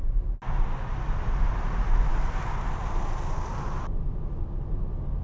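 Ford Mondeo on the move: steady low engine and road rumble. A brief dropout comes just under half a second in, then a hiss of tyre and wind noise joins from about a half to three and a half seconds in and stops abruptly.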